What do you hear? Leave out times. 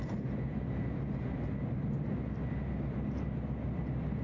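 Tokaido Shinkansen train running, heard from inside the passenger car: a steady low rumble with a faint high whine held at one pitch.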